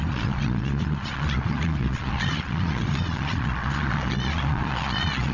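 Black skimmers calling with short, nasal, honking barks, some in quick runs of several, over a steady low rumble.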